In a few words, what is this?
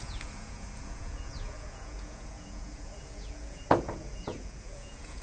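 hammer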